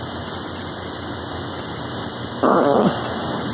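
A small long-haired dog lying down gives one short groan about two and a half seconds in, lasting about half a second, over a faint steady hum.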